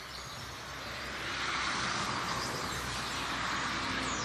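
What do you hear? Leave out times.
Outdoor yard ambience with small birds chirping now and then.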